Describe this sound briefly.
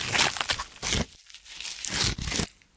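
Dry crackling and crinkling in several bursts.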